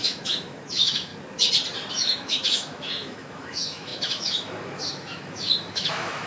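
Birds chirping: a run of short, high chirps, about two or three a second. A soft rustle comes near the end.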